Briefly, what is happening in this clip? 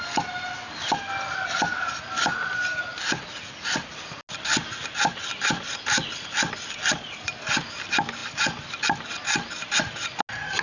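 A large knife chopping lemongrass and a yellow root on a wooden chopping block.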